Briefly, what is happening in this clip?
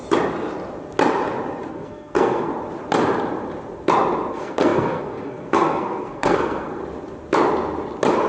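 Tennis rally.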